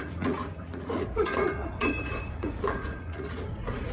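A stirring utensil knocking and scraping against the side of an aluminium cooking pot, making a series of sharp, ringing metallic clinks at irregular intervals.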